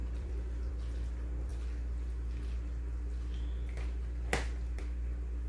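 Spoon stirring mayonnaise-dressed macaroni salad in a glass bowl: soft wet squishing and light clicks, with one sharper click about four seconds in, over a steady low hum.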